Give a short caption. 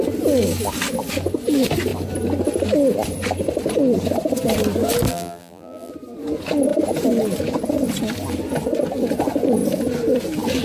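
Many Madrasi pigeons cooing at once in a steady, overlapping chorus, with scattered faint clicks.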